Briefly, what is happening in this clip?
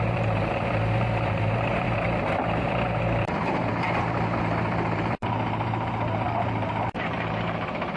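Tractor diesel engine idling steadily, with a few short sharp knocks on top.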